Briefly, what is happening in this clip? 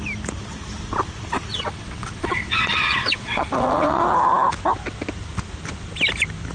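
Hens clucking and giving short calls while they peck.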